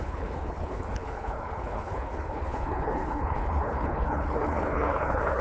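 Jet engines of a Boeing 737-800 airliner (CFM56 turbofans) running as it turns onto the runway, growing louder about halfway through, over a steady low rumble.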